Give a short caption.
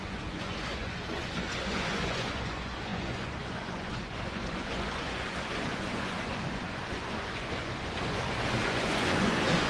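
Sea waves washing onto a beach.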